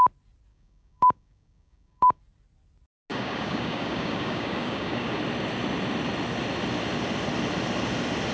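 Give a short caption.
A broadcast line-up tone.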